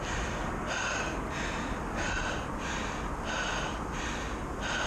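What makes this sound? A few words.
breathing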